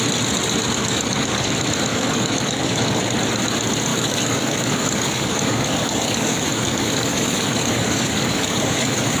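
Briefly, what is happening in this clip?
Combine harvester running steadily while it cuts rice, a constant dense engine and machinery noise with a steady high hiss over it.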